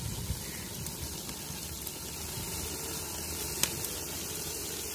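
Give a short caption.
Sliced onions frying in oil in a large aluminium pot: a steady sizzle with scattered sharp pops.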